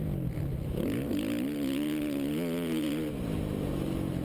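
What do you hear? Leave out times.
2013 Suzuki RM-Z450 motocross bike's single-cylinder four-stroke engine revving hard, its pitch climbing and dropping again and again as the rider accelerates, shifts and backs off around the track.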